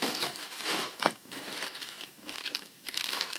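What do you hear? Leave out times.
Clear plastic bags holding plastic model-kit runners crinkling and rustling as they are handled and lifted out of a cardboard box.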